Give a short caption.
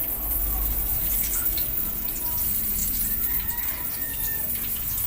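Cooking oil pouring in a thin stream from a plastic jar into a wok already holding a pool of oil: a steady liquid trickle. The oil is not yet hot enough to sizzle.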